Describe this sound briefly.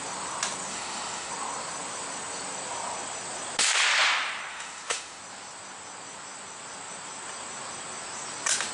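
Winchester Model 67 single-shot bolt-action .22 rifle firing high-velocity .22 rounds.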